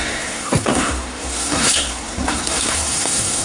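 Metal blade of a long-handled trail tool scraping through root mat and soil and flinging it off the trail tread, broadcasting the dug material. A few separate scrapes, with loose dirt scattering.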